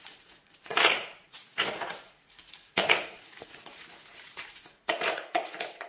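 A slab of dark chocolate broken into squares on crinkling aluminium foil, the pieces dropped into a plastic bowl: a handful of short crunching, crinkling and clattering sounds, several close together near the end.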